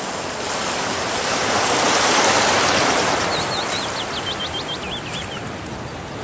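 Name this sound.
water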